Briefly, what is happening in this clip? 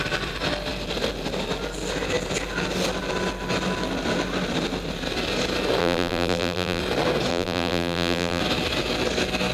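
Several enduro dirt bikes revving and accelerating around an indoor track, their engine pitch rising and falling constantly, in a large reverberant hall.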